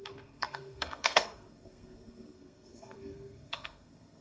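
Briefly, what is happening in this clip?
Computer keyboard keys typed in short, faint clusters of a few strokes each, with pauses between, as numbers are entered.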